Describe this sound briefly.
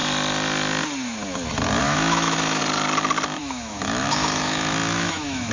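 Echo GC302 two-stroke top-handle chainsaw running and revved over and over.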